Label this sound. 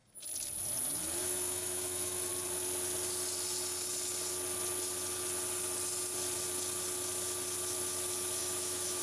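lathe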